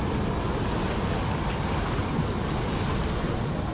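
Fast, muddy water rushing and churning through a concrete channel, a loud, steady, unbroken rush close below the microphone.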